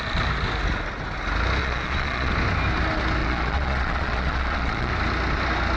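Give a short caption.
New Holland 3630 tractor's diesel engine running steadily while working a front-end loader.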